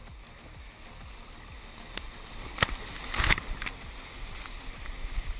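Kayak running whitewater rapids: steady rushing water with paddle strokes and splashes breaking over the bow, the loudest splashes a little before and around three seconds in.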